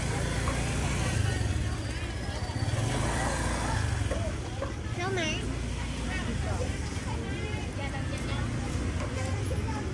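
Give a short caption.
Busy street-market ambience: motor scooters and a car running close by under a steady low traffic rumble, with people talking nearby.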